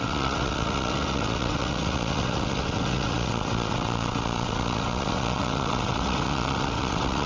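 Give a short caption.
Kawasaki W800 Cafe's air-cooled 773 cc vertical-twin engine with 360° crank, running steadily under way, with road and wind noise.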